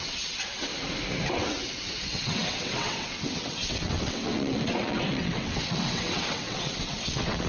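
Automatic rotary premade-pouch packaging machine and bowl elevator running: a steady hiss with irregular clacks and knocks from the moving parts.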